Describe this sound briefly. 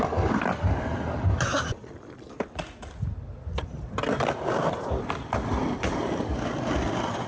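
Skateboard wheels rolling on a concrete skatepark surface, broken by sharp wooden clacks and thuds of boards popping and landing, several times.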